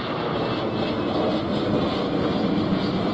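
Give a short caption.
Airbus A319 jet airliner's CFM56 turbofans at take-off thrust as it climbs out past overhead.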